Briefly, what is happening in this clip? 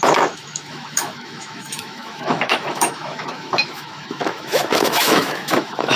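Steel tow bar bracket parts and hardware being handled: irregular metal clanks and rattles.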